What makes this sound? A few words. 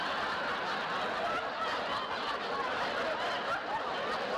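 audience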